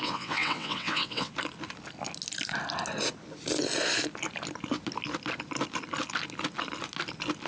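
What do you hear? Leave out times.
Close-miked eating sounds of a person chewing kimchi stew and rice: wet chewing with soft crunches and mouth clicks.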